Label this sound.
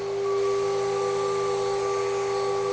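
CNC spindle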